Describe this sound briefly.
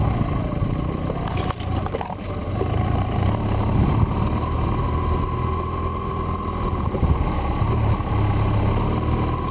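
BMW GS adventure motorcycle's engine running at low speed on a rough trail, its revs rising and falling, with scattered knocks and cracks from the bike jolting over the ground and pushing through brush and twigs.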